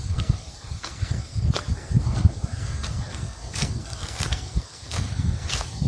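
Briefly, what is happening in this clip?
Footsteps of a person walking along disused railroad tracks, crunching on the ballast and wooden ties at a steady walking pace, over a low rumble.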